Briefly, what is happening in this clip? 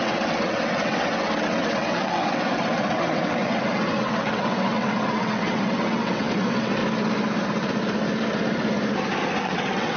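Power tiller's single-cylinder diesel engine chugging steadily under load as the walking tractor drags its rotavator through wet paddy mud.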